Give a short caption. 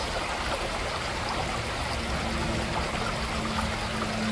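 Shallow, gravel-bedded creek running over stones: a steady rush and trickle of water.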